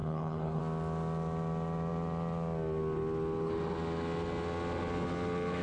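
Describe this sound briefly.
Pit bike engines running at high revs during a race. The pitch drops and climbs back several times as the bikes slow and accelerate again.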